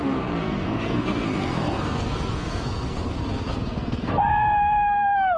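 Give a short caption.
Dirt bike engine running and revving up and down throughout.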